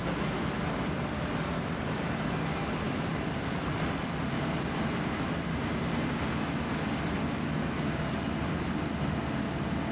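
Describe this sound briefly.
Steady drone of diesel road-works machinery: an Ammann tandem asphalt roller compacting fresh asphalt, with a paver and passing traffic mixed in.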